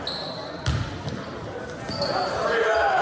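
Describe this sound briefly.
Basketball game in a large gym: a ball bouncing on the hardwood court, with shouting voices from players and spectators echoing in the hall.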